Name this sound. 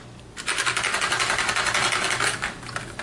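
mechanical clicking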